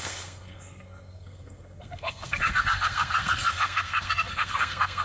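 Chickens cackling in a fast run of repeated sharp notes, starting about one and a half seconds in, while they are being herded. A brief soft rustle comes right at the start.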